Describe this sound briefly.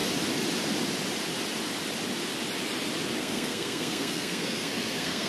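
Steady wash of sea surf breaking on a beach, an even rushing noise with no distinct wave crashes.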